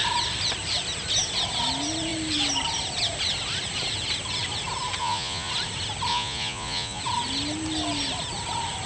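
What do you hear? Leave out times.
Countryside bird chorus: many birds chirping.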